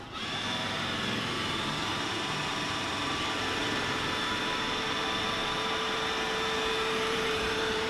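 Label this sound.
robot vacuum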